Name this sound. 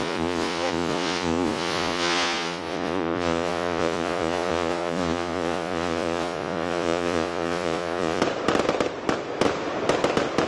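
fireworks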